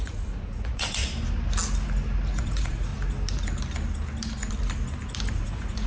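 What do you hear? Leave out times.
Barber's scissors snipping hair over a comb, a quick run of light clicks with a few louder snips among them.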